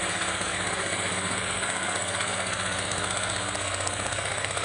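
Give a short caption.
Small petrol engine running steadily, driving a milking machine's vacuum pump.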